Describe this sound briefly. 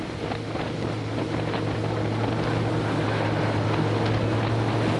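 Rigid-hull inflatable boat running fast over open sea: a steady engine drone under rushing water, spray and wind buffeting the microphone.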